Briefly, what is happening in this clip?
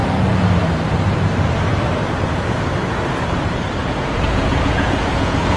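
Brabus 700 6x6's twin-turbo V8 running at low speed, its pitch rising and falling as it pulls away and revs several times.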